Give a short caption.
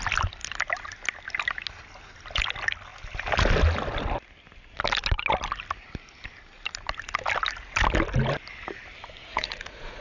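Seawater sloshing and splashing against a waterproof action camera held at the waterline in the surf, in irregular loud gushes as waves and whitewash wash over it and it dips under the surface.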